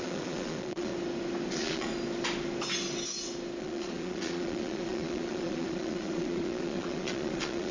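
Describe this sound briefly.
A pneumatic impact wrench runs on the tie rod end nut: a short burst.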